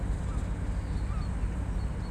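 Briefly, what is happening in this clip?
Class 56 diesel locomotive's Ruston-Paxman V16 engine running at a steady low rumble as the loco creeps slowly forward. Small birds chirp repeatedly over it.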